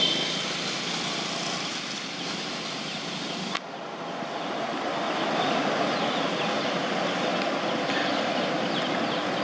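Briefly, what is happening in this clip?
Steady outdoor background hiss with no clear source, broken by two abrupt cuts.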